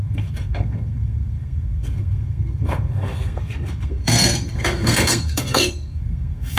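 Stainless steel wind guard panels being slid into their corner slots around a chafing dish: light taps at first, then a quick run of loud metal clanks and scrapes with a brief ring a little past halfway, and one more knock near the end.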